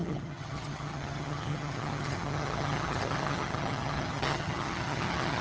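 Farm tractor's diesel engine running steadily as it drives through shallow floodwater, with water splashing and sloshing around its tyres.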